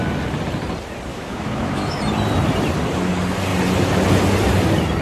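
A rushing wash of noise like ocean surf that dips briefly and swells again, with a few faint high chirps.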